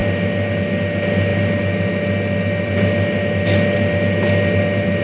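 Steady electrical machine hum with a constant thin high whine, and a few faint light ticks in the second half.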